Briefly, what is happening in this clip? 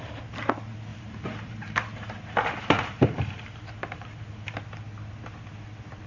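Blu-ray cases and cardboard being handled by hand.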